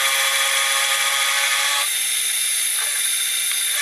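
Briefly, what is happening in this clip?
Benchtop milling machine drilling and end-milling a pocket in a steel block while a shop vacuum sucks the chips from the cut.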